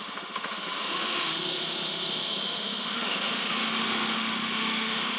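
A small engine running steadily, a little louder from about half a second in.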